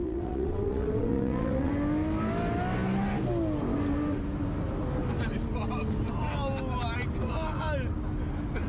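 Mid-engined supercar accelerating hard, heard from inside the cabin. The engine note rises steadily for about four seconds, drops sharply at a single-clutch gear shift, then climbs again. Laughter and shouts come over it in the second half.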